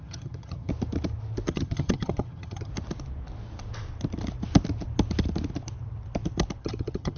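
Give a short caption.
Typing on a computer keyboard.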